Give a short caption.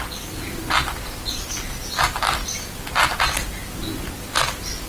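Felting needle stabbing wool into a foam pad: sharp clicking jabs in short bursts with pauses between them.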